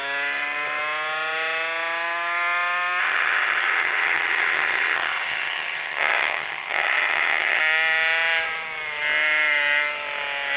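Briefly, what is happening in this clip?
Twin McCulloch 5.3 ci two-stroke chainsaw engines on a racing kart at full race pace.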